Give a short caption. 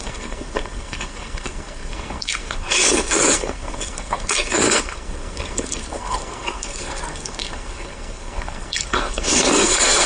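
A person slurping and chewing saucy zhajiang (black bean sauce) noodles close to the microphone.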